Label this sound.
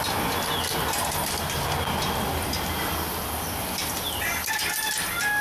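bird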